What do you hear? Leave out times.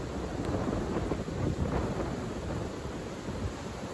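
Caban Coch dam overflowing after heavy rain: a loud, steady rush of floodwater cascading down the stone dam face.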